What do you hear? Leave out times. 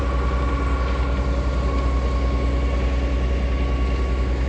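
Heavy diesel truck engine running at a steady speed, a deep even rumble with a steady tone above it, typical of a concrete pump truck or ready-mix truck idling during a concrete pour.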